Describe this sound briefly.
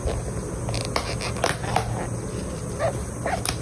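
Clear plastic takeaway food container being opened by hand.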